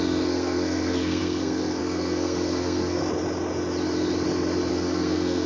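Yamaha 9.9 hp four-stroke outboard motor running at a steady, unchanging speed with the boat under way, over a steady rush of water and wind.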